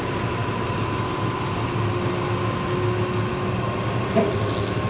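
Heavy construction machinery running steadily: a low diesel drone with steady high whining tones held over it.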